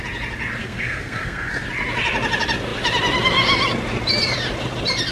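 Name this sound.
babbler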